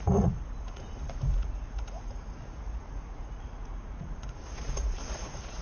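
Fishing tackle handled on a seatbox while a fish is played and the landing-net pole is picked up: scattered light clicks and knocks, with one sharp knock about a third of half a second in.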